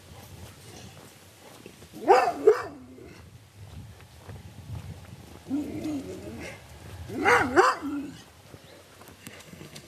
schadeland - auf der straße
Produktion: Deutschlandradio Kultur/Norddeutscher Rundfunk 2009